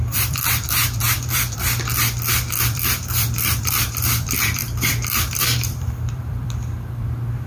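Hand trigger spray bottle squeezed rapidly, three or four short hissing squirts a second, dampening cloth before ironing. The squirting stops about five and a half seconds in.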